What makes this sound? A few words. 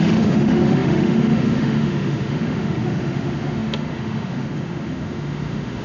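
rumble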